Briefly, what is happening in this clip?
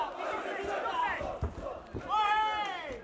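Fight-night crowd shouting and yelling, many voices overlapping.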